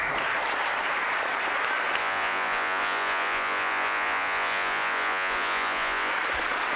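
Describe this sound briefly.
Congregation applauding.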